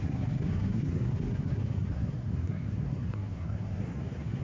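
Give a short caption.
A motor vehicle engine running nearby, a steady low rumble.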